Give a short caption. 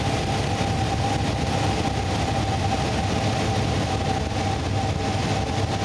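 Cabin noise of a single-engine light aircraft in flight: the piston engine and propeller running steadily with a constant hum and rushing air, heard from inside the cockpit.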